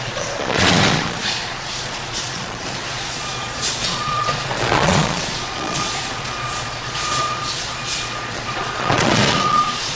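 Three dull thumps of aikido breakfalls onto a padded dojo mat, about four seconds apart, over a steady low hum. A faint, high beeping tone comes and goes from about three and a half seconds in.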